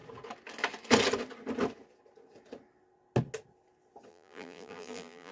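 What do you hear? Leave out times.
Handling noise from small hot sauce bottles and their packaging: irregular clicks, knocks and rustling, with a faint steady hum underneath.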